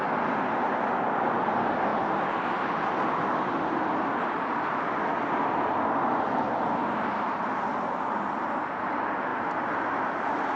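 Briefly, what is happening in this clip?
Diesel freight train of bogie flat wagons loaded with steel rolling past, its wheels squealing and clicking over the pointwork.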